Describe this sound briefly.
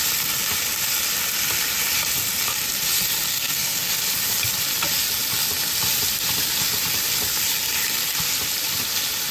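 Raw meat frying in a nonstick pan: a steady sizzle, with a metal spoon clicking and scraping against the pan now and then as the pieces are stirred and pulled apart.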